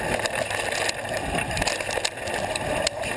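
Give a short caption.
Downhill mountain bike ridden fast over a dirt and gravel trail, heard from a bar-mounted camera: steady wind and tyre noise with frequent clatter and knocks from the bike over bumps.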